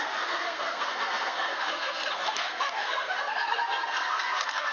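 Large audience laughing loudly, many voices at once in a packed hall, with a few sharp claps near the end.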